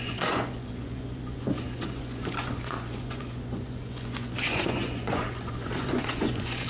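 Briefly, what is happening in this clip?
Handling noise from a fuel pump assembly being worked down into a fuel tank's opening: scattered light clicks and knocks with some crinkling.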